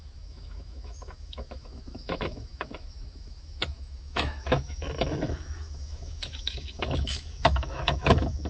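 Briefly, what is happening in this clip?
Ratcheting hand screwdriver driving a screw.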